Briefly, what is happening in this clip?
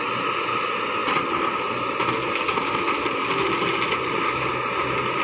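Caterpillar crawler excavator's diesel engine running steadily under digging work, with a constant high whine over the engine hum.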